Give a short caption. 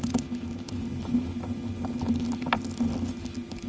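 Scattered light clicks and taps as the opened plastic shaver housing and its parts are handled and a screwdriver is picked up, over a faint steady hum.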